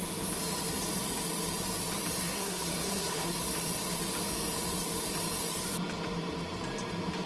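Steady hiss of paint being sprayed onto a resin garage-kit figure part, over a steady motor hum. The spray stops about five and a half seconds in, leaving the hum running.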